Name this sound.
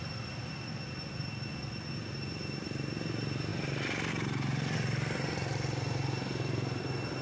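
vehicle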